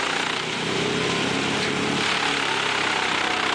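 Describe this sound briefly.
Mobile wood chipper and the grapple loader feeding it, engines running hard over a constant rushing noise from the chipper.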